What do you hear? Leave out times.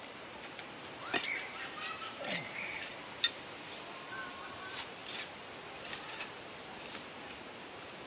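Small hand trowel digging and scraping in soil beside a concrete kerb stone: irregular scrapes and short sharp knocks.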